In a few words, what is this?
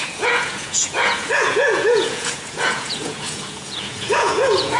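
dog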